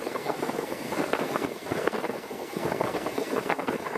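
Rhaetian Railway Bernina Express train running: a steady noise of wheels on the track with constant small rattles and clicks, heard from an open carriage window with wind buffeting the microphone.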